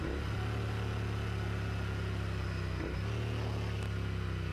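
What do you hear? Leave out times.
Royal Enfield Interceptor 650's parallel-twin engine with aftermarket AEW mufflers running steadily under way, with wind rush.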